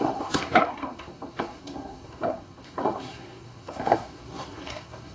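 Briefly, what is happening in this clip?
Maple spindles of a Windsor rocker clacking and knocking against one another and the chair frame as they are dry-fitted into their sockets.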